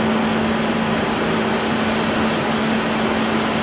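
Steady cockpit noise of an Airbus A330-300 climbing after takeoff: an even rushing hiss of airflow and air conditioning with a constant low hum underneath.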